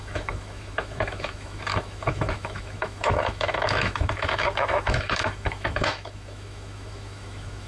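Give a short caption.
Funko Pop cardboard box and its packaging handled as the vinyl figure is taken out.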